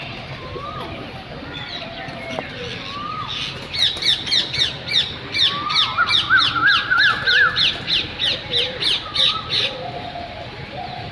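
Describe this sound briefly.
Mixed birds calling and chirping.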